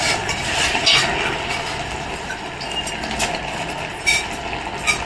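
A ladle clinking and scraping against a metal pot a few times as raw rice is stirred into tomato masala, the loudest knock about a second in, over a faint steady hiss.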